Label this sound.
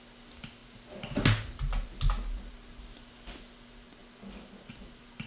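computer mouse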